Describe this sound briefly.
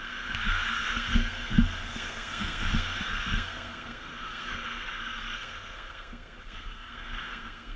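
Snowboard sliding and carving over groomed snow.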